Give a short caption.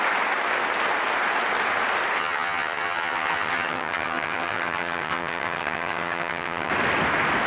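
Large audience in a concert hall applauding steadily.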